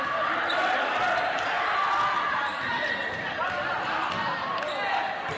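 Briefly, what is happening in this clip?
Basketball being dribbled on a hardwood gym floor under spectators' overlapping talk and calls, which echo in the hall.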